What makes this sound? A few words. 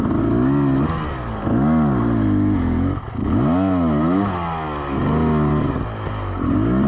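motorcycle engine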